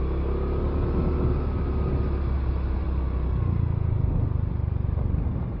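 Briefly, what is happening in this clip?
Wind rumbling on an action camera's microphone while a motor vehicle's engine passes.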